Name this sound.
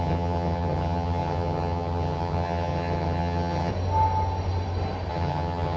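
train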